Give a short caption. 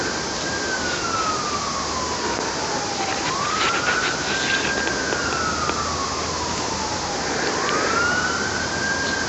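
A siren wailing.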